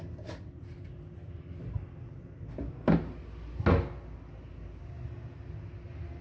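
Stirring utensils knocking against a stainless steel pot of thick dough: a few light clicks near the start, then two sharp knocks a little under a second apart about three seconds in, the second louder, over a faint steady hum.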